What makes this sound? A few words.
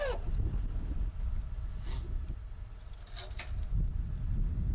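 trailer hitch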